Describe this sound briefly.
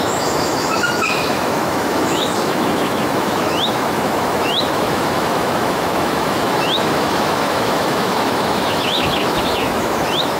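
Steady noise of a mobility scooter rolling along a gravel path.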